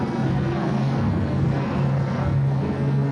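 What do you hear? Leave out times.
Twin-engine propeller airplane flying low overhead, its engines and propellers giving a loud, steady low drone.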